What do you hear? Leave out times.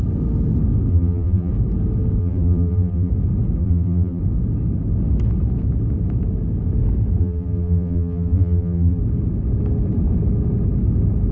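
Cabin noise of a jet airliner landing and rolling out on the runway: a loud, steady rumble from the engines and wheels with a steady whine over it. The wing spoilers are raised for the landing roll.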